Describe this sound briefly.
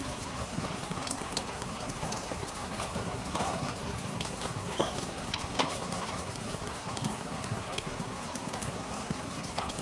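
Steady rain falling on a lawn and nearby surfaces, with frequent sharp ticks from drops landing close by.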